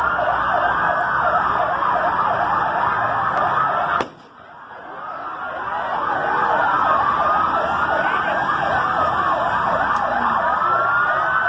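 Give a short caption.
Several emergency-vehicle sirens sounding at once, a fast yelp over slower rising and falling wails.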